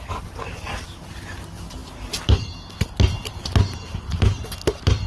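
A basketball being dribbled, bouncing on hard ground. Five sharp bounces in a steady rhythm, about one every two-thirds of a second, start about halfway through.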